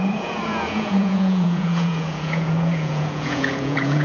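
Rally-prepared Honda Civic Type R's four-cylinder engine running hard through a tight tarmac hairpin, its note sagging slowly in pitch, with a thin tyre squeal in the first second.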